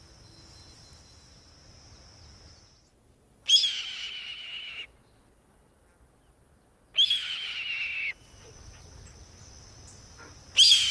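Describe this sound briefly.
Birdsong and wild animal calls by a lake.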